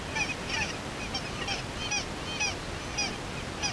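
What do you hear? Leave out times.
Goose calling.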